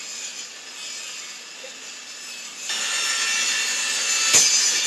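Table saw cutting a sheet of acrylic (Perspex): a low, steady running sound gets markedly louder about three seconds in, with a whining tone as the blade bites into the plastic. A sharp crack near the end fits the sheet cracking under the blade.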